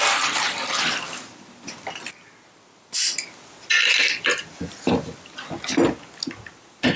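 Ratchet socket wrench and metal tools clinking and clattering against the aluminium cylinder head of a Citroën 2CV flat-twin engine as the head is undone. A second or so of scraping handling at the start, then about five short metallic knocks spread out.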